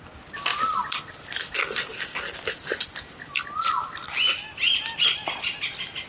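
A person chewing food close to the microphone, open-mouthed, with many quick wet smacking clicks throughout.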